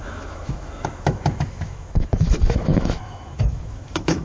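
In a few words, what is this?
cordless drill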